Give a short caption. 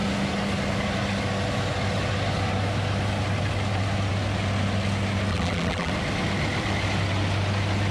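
Rice combine harvester running steadily at close range, an even low engine drone with the hiss of the cutting and threshing machinery.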